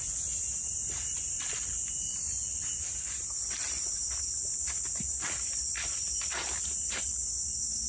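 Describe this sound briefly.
Steady, high-pitched chorus of rainforest insects, with scattered light clicks and rustles of footsteps on the forest floor.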